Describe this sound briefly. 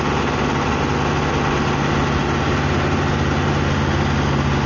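Lindner Lintrac tractor's diesel engine running steadily.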